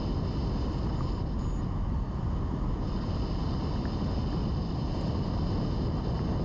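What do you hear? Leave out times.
Steady rush of airflow over the microphone of a camera on a rigid-wing hang glider in flight.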